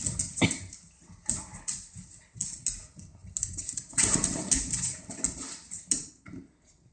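Dogs and puppies scuffling in play on a tiled floor: rapid clicking and scrabbling of claws on tile, with short dog noises mixed in, dying down about two thirds of the way through.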